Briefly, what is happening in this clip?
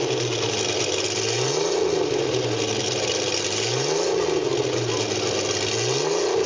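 Maserati 250F Formula One car's engine warming up, the throttle blipped over and over.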